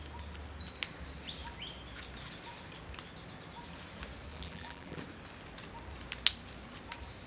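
Outdoor ambience: a low steady rumble with scattered sharp clicks, a short stepped chirping call about a second in, and one louder click about six seconds in.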